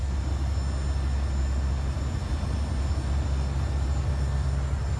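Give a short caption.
Aircraft engines running steadily, heard inside the cockpit: a loud, even low hum with faint steady high-pitched tones above it.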